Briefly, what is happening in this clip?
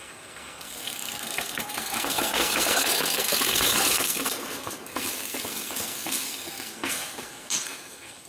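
Mountain bike coming down stone steps: tyres thudding and scuffing over the stone with the chain and drivetrain rattling and clicking.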